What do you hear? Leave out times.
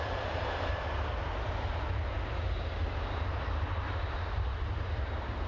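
Boeing 747-400's four jet engines at take-off power, a loud, steady roar with a strong low rumble as the airliner rolls down the runway.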